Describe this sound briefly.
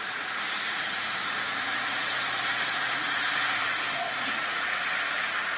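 Allis-Chalmers farm tractor's diesel engine running hard under heavy load while pulling a weight-transfer sled, a loud steady drone.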